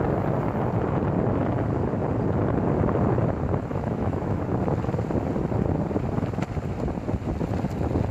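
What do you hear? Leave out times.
Electric skateboard riding at speed.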